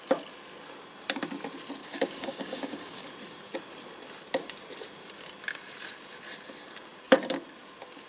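Small 1:24-scale model car parts handled by hand: light clicks and taps as they are set down and knocked against a plastic cup, with faint wet squishing as they are dipped into liquid. The sharpest click comes about seven seconds in.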